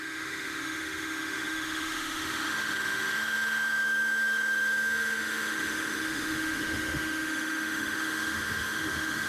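Electric-powered scale RC helicopter hovering: a steady high whine from the electric motor and drive over the lower hum of the rotors, growing louder as it comes closer around the middle. From about six seconds in, a low rumble of air buffets the microphone.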